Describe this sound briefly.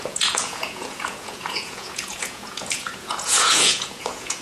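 Close-miked eating: biting into and chewing a large beef meatball (bakso) coated in spicy chili sauce, with wet lip smacks and slurps.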